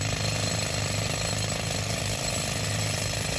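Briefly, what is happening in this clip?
Hand-held pneumatic rock drill hammering continuously into hard rock, run on air from a tractor-driven compressor, with a steady low hum underneath.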